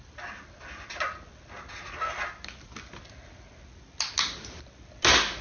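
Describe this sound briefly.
Felt-tip marker faintly squeaking and scratching in short strokes on paper.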